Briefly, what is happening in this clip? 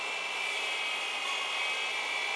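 Small sesame paste grinder, a colloid mill driven by an electric motor, running steadily with a high whine as it grinds sesame into paste.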